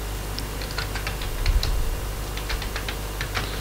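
Computer keyboard typing: a quick, irregular run of light key clicks, about a dozen of them, starting about half a second in and stopping shortly before the end.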